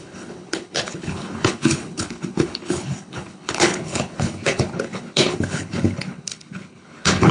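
Packing tape being ripped off a cardboard box and the flaps pulled open: irregular scraping, ripping and crinkling of tape and cardboard, with a few louder rips.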